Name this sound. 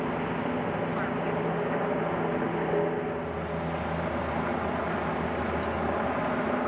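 tow truck engine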